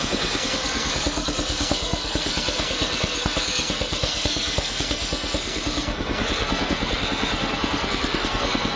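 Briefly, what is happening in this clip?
Engine-driven circular saw of a homemade mobile sawmill running steadily with a fast, even engine beat.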